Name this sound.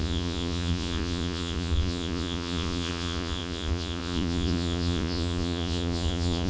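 robin chicks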